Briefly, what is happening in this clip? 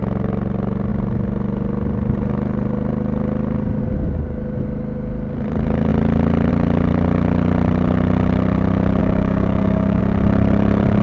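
Honda Africa Twin 1100 DCT motorcycle's parallel-twin engine under way.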